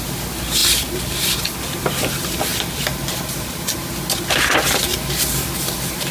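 Pages of a thick handmade paper journal being turned by hand: faint paper rustling and soft flicks, with a louder page flip about two-thirds of the way in and a few more near the end.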